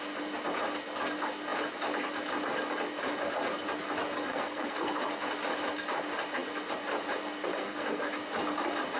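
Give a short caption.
Samsung Ecobubble WF1804WPU front-loading washing machine tumbling its wet load in the prewash. After a single click.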